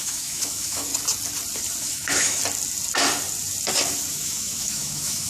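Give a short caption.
Thick moong dal halwa frying in a nonstick pan with a steady high sizzle. A wooden spatula scrapes and presses it against the pan in half a dozen sharp strokes, spaced irregularly.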